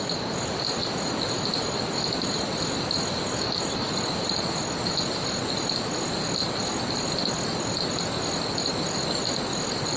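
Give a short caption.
Rainforest insect chorus: a steady, fast-pulsing high buzz that never lets up, over an even background hiss.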